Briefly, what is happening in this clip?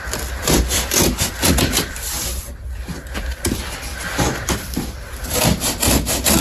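Scissors cutting down the corners of a double-walled corrugated cardboard box, with rough scraping of blades through the card and a few sharp clicks.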